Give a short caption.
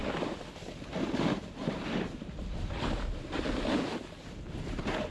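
Wind rushing over the microphone during a fast descent, mixed with the hiss of sliding through soft, fresh snow.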